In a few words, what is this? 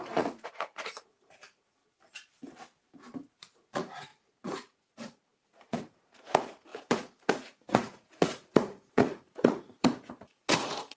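LEGO handling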